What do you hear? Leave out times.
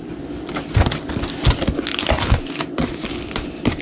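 Trading-card box packaging being handled and opened.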